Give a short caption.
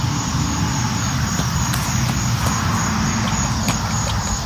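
Insects chirping in a steady, high, pulsing trill, over a low rumbling noise.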